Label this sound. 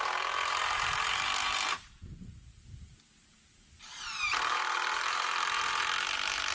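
drill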